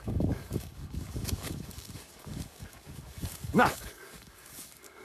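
A brown bear running up through forest undergrowth: uneven rustling and thudding steps. About three and a half seconds in, a man gives a short, rising shout of "Na!" as he holds food out to it.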